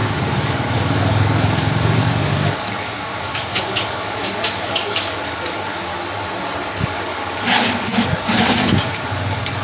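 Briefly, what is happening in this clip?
Hand work on a motorcycle engine's clutch cover: metal tool clicks and clinks.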